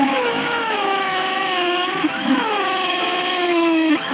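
Corded electric drill boring a hole through a wooden stick. The motor whine starts abruptly and its pitch sags under load as the bit bites into the wood, rising again briefly about two seconds in and again near the end.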